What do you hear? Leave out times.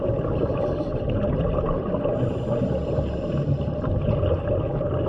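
Underwater sound through a submerged camera.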